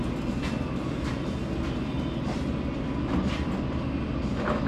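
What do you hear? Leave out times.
Snowmobile rolled on a wheeled dolly across a concrete floor: a steady rolling rumble.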